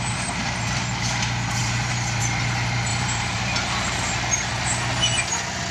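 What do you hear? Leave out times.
Small crawler bulldozer's diesel engine running steadily as the machine pushes loose soil with its blade.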